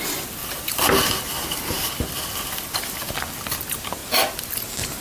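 Kitchen knife cutting and breaking into a block of crumbly white cashew halva on a wooden board: a few short, dry crunches, the loudest about a second in and another about four seconds in, with faint crumbling ticks between.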